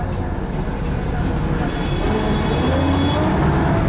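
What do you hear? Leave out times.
Inside a LAZ 695T on the move, heard from the driver's cab: a steady running rumble and road noise with scattered rattles and knocks.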